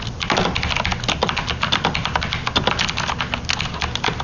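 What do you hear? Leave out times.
Two-handed typing on a Corsair mechanical keyboard with Cherry MX Blue clicky switches.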